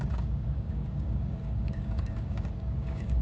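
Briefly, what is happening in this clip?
Metal clicking and scraping as the old isolastic ring, already cut through, is wrenched and worked out of its steel tube on a Norton Commando frame. A steady low hum runs underneath.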